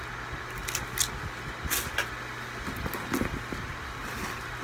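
Hands rummaging through a handbag: scattered light clicks and rustles of small items being moved about, over a steady low hum.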